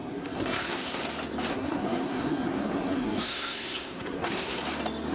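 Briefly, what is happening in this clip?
Forestry harvester's diesel engine and hydraulics running with a steady drone, while the harvester head's chain saw cuts through spruce stems in about a dozen short loud bursts.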